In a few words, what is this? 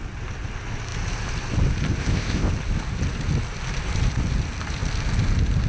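wind noise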